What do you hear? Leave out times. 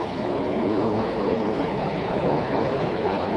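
Several 500cc two-stroke motocross bikes racing past, their engines revving up and down over one another.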